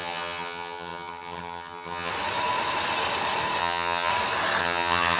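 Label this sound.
electric knife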